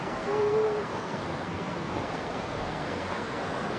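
Steady rush of water flowing in a rocky stream.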